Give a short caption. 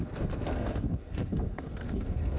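Mountain bike clattering and rattling over big loose rocks on a rough descent, with a dense run of irregular knocks and jolts. Wind rushes over the microphone throughout.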